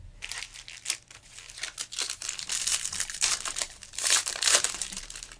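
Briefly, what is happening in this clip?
A 2024 Bowman Baseball jumbo foil pack being torn open.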